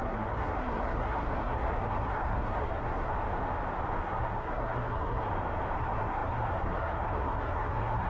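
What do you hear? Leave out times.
NH90 twin-turbine helicopter running on the ground at a distance: a steady blend of engine whine and rotor thrum.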